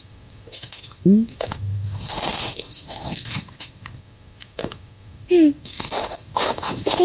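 Green husks being torn and peeled off fresh ears of sweet corn by hand: a string of separate crisp rips and rustles of leaf. A child's voice comes in near the end.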